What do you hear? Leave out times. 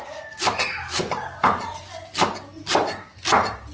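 Knife chopping food on a wooden board.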